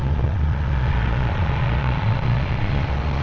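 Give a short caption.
Voge 500AC's parallel-twin engine running steadily under way, with a constant low drone and wind and road noise.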